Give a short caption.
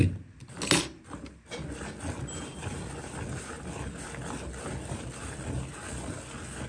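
Hand milking: rhythmic streams of milk squirted from a cow's teats into a steel bucket of frothy milk.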